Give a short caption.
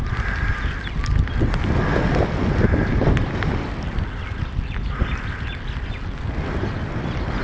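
Strong, gusting wind buffeting the microphone: a loud rumble that swells and eases in gusts.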